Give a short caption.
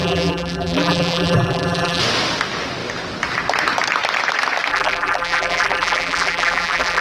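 Diving springboard banging at takeoff.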